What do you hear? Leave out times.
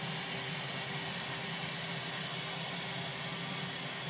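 Marine One presidential helicopter's turbine engines running on the ground.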